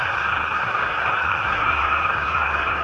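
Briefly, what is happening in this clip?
A Sierra 4200 metal baler and a grapple material handler running steadily, a constant machine whine over a low hum.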